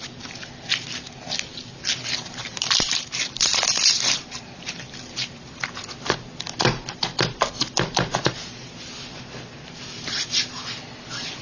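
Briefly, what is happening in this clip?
Slimes being poked, squeezed and stretched by hand: sticky clicking and popping, with several louder flurries of crackling. A faint steady low hum lies underneath.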